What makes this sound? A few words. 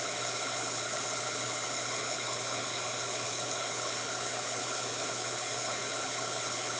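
heat gun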